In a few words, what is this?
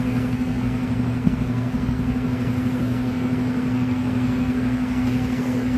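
machine hum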